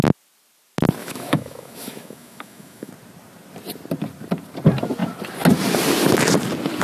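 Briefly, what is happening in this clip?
Phone-camera handling noise as the filmer climbs out of a car: a few sharp knocks.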